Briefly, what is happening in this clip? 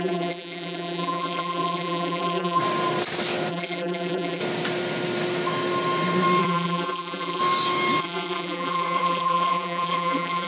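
Automatic car wash machinery running: electric motors hum steadily under the hiss of spinning cloth brushes and water spray.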